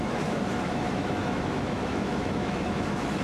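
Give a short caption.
Steady industrial machinery noise of a powder coating line: a constant rumble with a few steady whining tones.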